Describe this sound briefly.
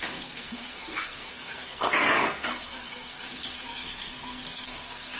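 Water running steadily out of an open wall supply pipe stub where the flush valve has been removed, pouring down onto the toilet, with a few sharp clicks and clinks of the chrome flush-valve parts being handled.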